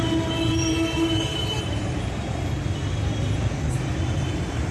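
Steady rumble of road traffic and idling bus engines, with a horn sounding one long steady note for the first second and a half.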